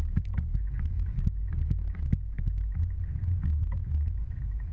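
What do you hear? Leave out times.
Small fishing boat under way on the open ocean: a steady low rumble of motor and water.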